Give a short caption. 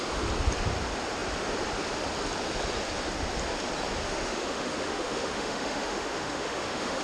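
River water rushing steadily around the angler's legs and over a shallow riffle.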